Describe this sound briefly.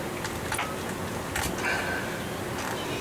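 A few faint, scattered clicks of a tiny flathead screwdriver prying at the plastic cover plate of a Tacktick T101 wireless wind transmitter housing, the plate just starting to come loose.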